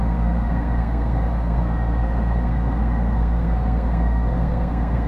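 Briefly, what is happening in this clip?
Steady low hum with a hiss and a faint high whine, unchanging throughout, with no distinct clicks or other events.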